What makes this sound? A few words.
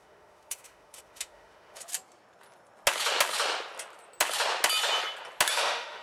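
gunshots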